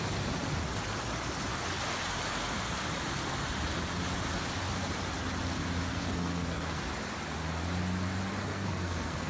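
A Toyota Land Cruiser Prado 120's engine runs with a steady low hum as the 4x4 wades through a deep river. Water rushes and splashes around its body.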